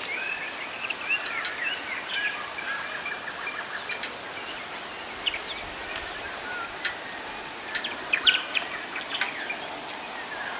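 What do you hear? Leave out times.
Steady high-pitched drone of insects in forest.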